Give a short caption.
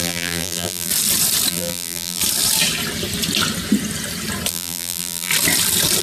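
Kitchen faucet running into a stainless steel sink.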